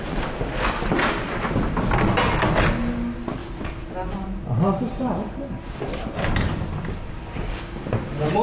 Maribor, Kibla
on the way to the roof, in order to mount an antenna for a temporary pirate radio station during kiblix festival
Maribor, Slovenia, 18 November 2011